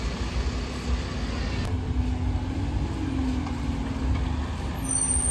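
Bus engines running in street traffic: a double-decker bus pulling away, then, after a cut about one and a half seconds in, a single-decker bus approaching, its engine a steady low rumble with a droning tone. A brief high squeal near the end.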